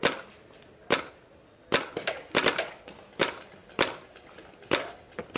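Paintball gunfire: about a dozen sharp cracks at uneven spacing, some in quick pairs.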